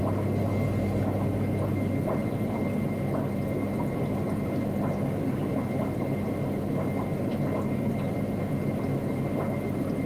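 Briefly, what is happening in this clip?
Aquarium water circulation: a steady wash of moving water from the tank's pump, with a constant hum.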